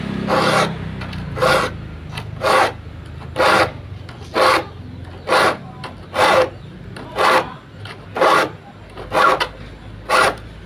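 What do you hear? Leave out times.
Hand-held steel file rasping across the teeth of a hand saw, sharpening them.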